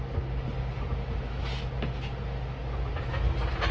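Heavy two-stage air compressor pump being lifted and set down onto the compressor's mounting plate, landing with a loud clunk near the end, over a steady low hum.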